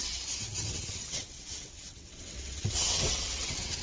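Thin plastic shopping bag rustling and crinkling as it is handled and rummaged through, with a louder rustle about three seconds in.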